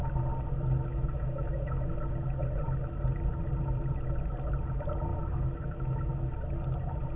Mizarai, Lithuania, dam railing
Raings of small dam. Geophones contact recording
Alytaus apskritis, Lietuva, 8 September, 19:50